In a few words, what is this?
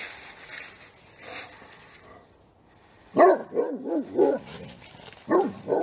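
dog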